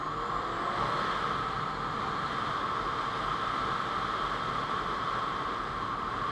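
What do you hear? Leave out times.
Honda CBR600F4i sport bike's inline-four engine accelerating.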